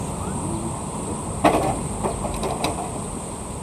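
Handling noise from a phone camera held outdoors: a sharp click about one and a half seconds in, then a few lighter clicks, over a steady background hiss with a thin high steady whine.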